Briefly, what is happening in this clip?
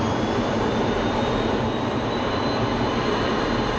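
Steady jet engine and airflow noise inside an F-16 fighter's cockpit.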